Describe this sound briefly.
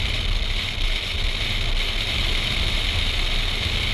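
Car at speed on a race track, heard through heavy wind buffeting on a microphone mounted outside the car. The engine note sits faintly underneath, rising and falling as the car accelerates and shifts.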